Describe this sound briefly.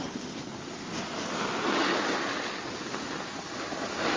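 Wind rushing over the microphone with the hiss of a snowboard sliding through powder snow, swelling louder and fading several times.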